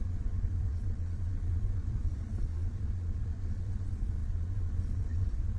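Vehicle engine idling steadily: an even, low drone with no change in pitch.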